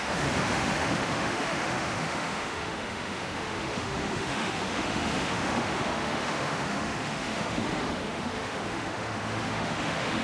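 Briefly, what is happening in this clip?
Gulf of Mexico surf washing onto the beach.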